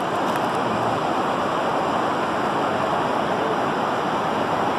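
Steady rush of fast-flowing river water, an even hiss with no breaks.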